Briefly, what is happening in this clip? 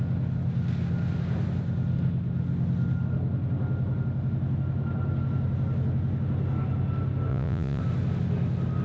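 Steady low drone of a boat's engine under way, with water rushing past.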